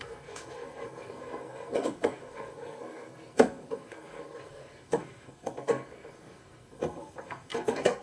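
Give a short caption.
Irregular metal clicks, knocks and scraping as small steel parts and tools are handled and set down on a pillar drill's table and machine vice while holes are tapped 8BA.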